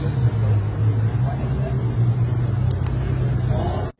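A car engine idling steadily among people talking, with two short ticks about three seconds in.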